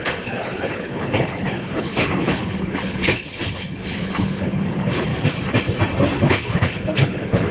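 Running noise of a moving Indian Railways AC 3-tier economy coach, heard inside near the door: a steady rumble and hum with many sharp, irregular clicks and knocks from the wheels crossing rail joints.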